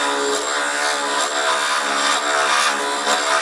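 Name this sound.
buffing wheel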